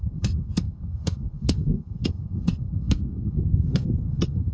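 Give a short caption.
Tent peg being hammered into gravelly ground.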